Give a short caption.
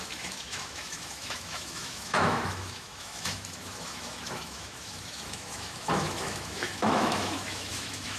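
Carp being cleaned and handled on a wet counter: small wet clicks and handling noise over a steady background.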